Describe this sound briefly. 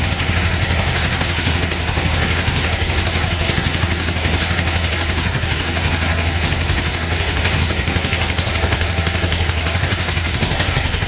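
Band sawmill running and its blade sawing lengthwise through a teak log: a steady machine noise over a low drive hum.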